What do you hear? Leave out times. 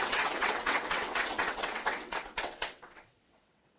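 Audience applauding.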